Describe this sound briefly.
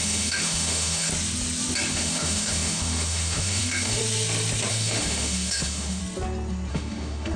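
Chopped vegetables sizzling as they fry in oil in an aluminium pressure cooker while a steel ladle stirs them, with sharp clicks of the ladle striking and scraping the pot.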